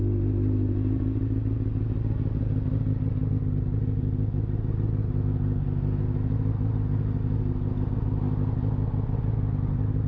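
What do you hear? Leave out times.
Motorcycle engine running at a steady, even pitch while being ridden along the road.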